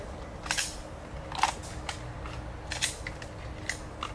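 A string of sharp cracks and clicks at uneven intervals, the loudest about one and a half seconds in.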